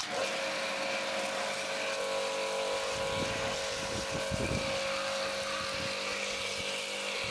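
Pressure washer running, its water jet hissing against a range hood's sheet-metal housing over a steady hum. It cuts off just before the end.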